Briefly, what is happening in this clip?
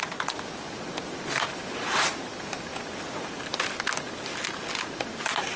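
Paper pages of a ring-bound book being turned one after another: soft, irregular short clicks and rustles.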